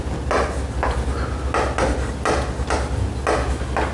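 Chalk tapping and knocking against a chalkboard as labels are written: a series of sharp, separate taps about every half second.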